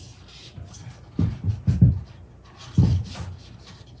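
A paper strip rustling and rubbing as it is wrapped and adjusted around a foam head form, in short bursts of handling about one and a half seconds in, at two seconds and at three seconds.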